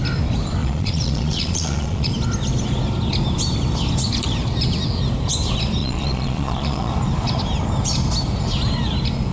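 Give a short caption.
Birds chirping and calling in many short, scattered notes over a steady low rumble.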